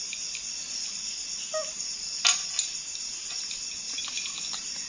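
Steady high chirring of crickets, with a short squeak a little under two seconds in and a sharp click about half a second later.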